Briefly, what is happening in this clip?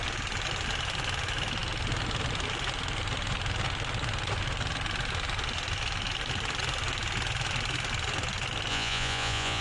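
Fishing boat's engine running steadily as the boat moves through the water.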